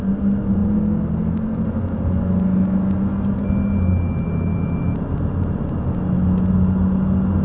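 Turbocharged four-cylinder Audi TFSI petrol engine under full-throttle acceleration, a steady low drone heard from inside the cabin.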